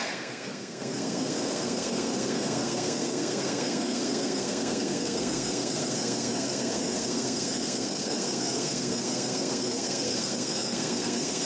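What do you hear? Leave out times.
Steady industrial machinery noise of a plastic drum blow-molding line running, with a constant high whine over it.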